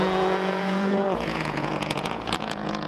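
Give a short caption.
Rally cars' turbocharged four-cylinder engines accelerating hard as they pass, one car after another. Each engine climbs steadily in pitch and drops back at the gear changes.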